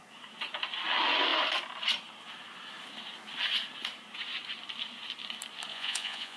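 Audio of a YouTube video playing through a tiny homemade LM386 amplifier speaker, starting about half a second in: faint and thin, with almost no bass, mostly upper-middle sound and a few sharp clicks.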